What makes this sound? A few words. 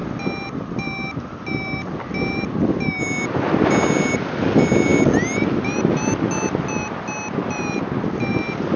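variometer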